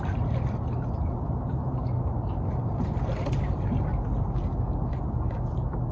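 Water lapping and trickling in a partly frozen pool, stirred by a swimmer moving under the ice, with faint drips and ticks over a steady low rumble.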